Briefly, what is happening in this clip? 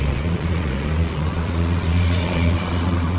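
Street traffic: cars and motor scooters driving past with a steady engine and road-noise rumble.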